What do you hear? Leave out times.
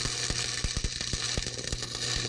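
AC stick welder (buzz box) arc crackling and sizzling with a steady electrical hum through two long welds.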